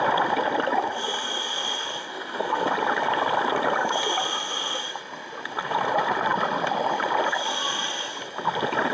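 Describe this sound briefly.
Scuba regulator breathing underwater.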